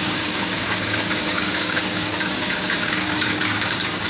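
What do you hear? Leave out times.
Dishwasher tablet press and production line machinery running: a steady mechanical hum under a loud hiss.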